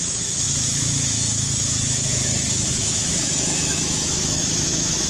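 A steady low engine-like hum that grows louder about a second in, over an even background hiss.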